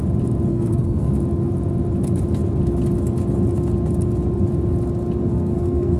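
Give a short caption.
Scania Interlink bus driving at a steady pace, heard from inside at the driver's seat: an even engine and road rumble with a steady whine over it.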